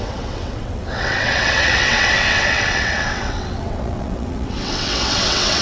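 A woman breathing slowly and audibly through her nose: one long, soft breath beginning about half a second in and lasting about two and a half seconds, and another beginning about four and a half seconds in.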